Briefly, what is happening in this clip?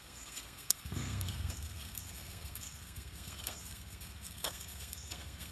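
Wood fire crackling with small snaps and clicks in a hobo stove as split sticks are pushed into its feed hole.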